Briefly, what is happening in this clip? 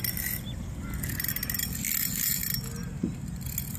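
Spinning reel being handled: scattered small clicks and metallic rattles as fingers work the line on the spool, over a steady low rumble.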